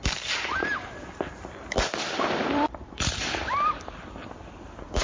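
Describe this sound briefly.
Fireworks going off.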